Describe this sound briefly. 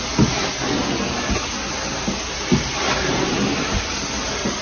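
Carpet-cleaning extraction wand working a carpet: a steady hiss of suction and spray.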